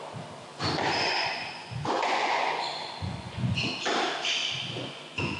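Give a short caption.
Squash rally.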